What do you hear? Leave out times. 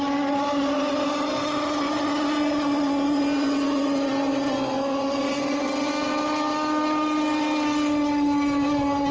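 Radio-controlled model racing boats running flat out, their motors making a continuous high buzzing whine. The pitch drifts a little up and down, and more than one motor can be heard at once at slightly different pitches.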